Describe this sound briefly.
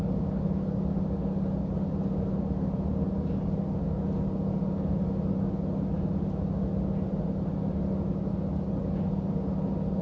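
A steady low hum over faint, even background noise, with a few soft clicks.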